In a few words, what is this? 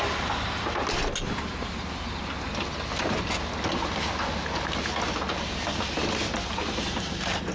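truck interior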